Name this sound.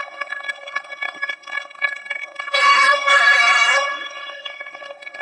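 horn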